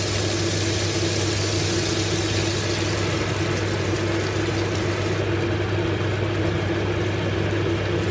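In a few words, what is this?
frying food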